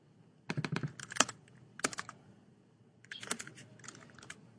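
Typing on a computer keyboard, entering a terminal command: three short runs of key clicks with pauses between them.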